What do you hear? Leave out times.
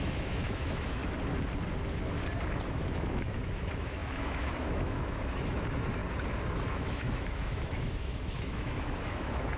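Wind rumbling loudly and steadily on the microphone of a camera mounted on a mountain bike ridden fast along a dirt forest trail, with the bike rattling over the ground and a few sharp knocks from bumps.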